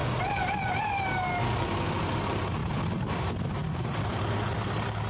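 Fire-department aerial ladder truck's diesel engine running as it drives off, a steady low rumble. A brief wavering tone rises and falls about half a second in.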